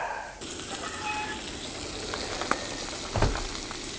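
Food sizzling in hot bacon grease and butter in a pan, a steady hiss that starts abruptly under a second in. A few light clicks and a dull knock sound about three seconds in.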